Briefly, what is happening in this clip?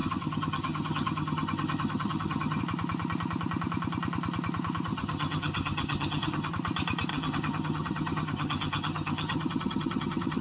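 Homemade two-wheel hand tractor's engine running steadily under load as it pulls a trailer of wood along a muddy track, with a few short, louder spells of clatter.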